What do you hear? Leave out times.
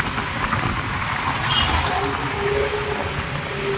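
Riding noise from a motorcycle: steady wind rush and engine and road rumble, with other traffic passing.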